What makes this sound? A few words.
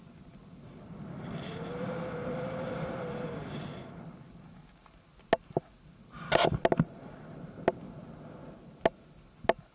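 wind noise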